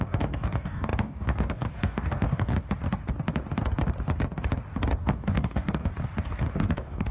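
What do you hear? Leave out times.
Large aerial fireworks display: shells bursting in a rapid, continuous barrage of overlapping bangs.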